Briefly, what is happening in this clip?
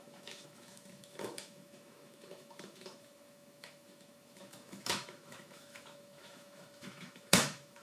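Laser-cut plywood parts of a wooden mechanical-gear locomotive kit clicking and tapping as they are handled and pressed together.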